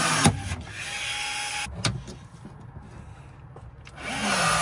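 Cordless pop-rivet tool pulling rivets into the car's sheet-metal body: the motor whines, a sharp snap about half a second in is the mandrel breaking, and the motor runs on for a moment. A second rivet pull starts near the end.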